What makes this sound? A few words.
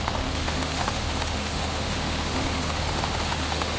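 shower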